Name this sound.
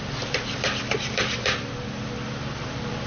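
motor, aerosol spray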